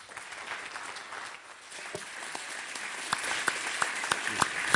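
Audience applauding. The applause swells over the first few seconds, and single sharp claps stand out from about three seconds in.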